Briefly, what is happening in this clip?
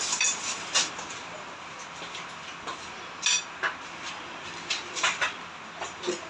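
A wire-mesh sieve and a spoon clinking and tapping against a stainless steel mixing bowl and a glass bowl while flour is sifted.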